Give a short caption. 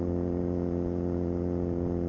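Suzuki GSX-R600 inline-four engine running under way.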